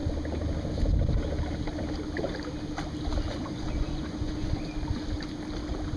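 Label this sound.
trolling motor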